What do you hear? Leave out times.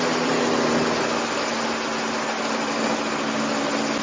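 Kallithea gyroplane's engine and propeller running near idle during the landing rollout, heard from inside the cockpit.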